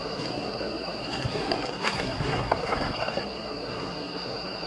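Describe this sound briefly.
Steady rush of a shallow river running over stones, with a thin, steady high-pitched whine throughout.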